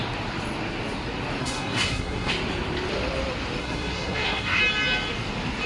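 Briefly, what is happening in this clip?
Steady city-street traffic noise.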